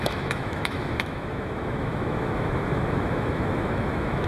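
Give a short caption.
Steady rushing background noise.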